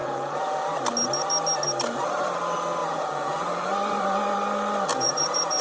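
Backhoe loader's diesel engine running under the operator's seat, its pitch rising about four seconds in and dropping back a second later as it is throttled. A rapid, high-pitched beeping sounds in two short spells.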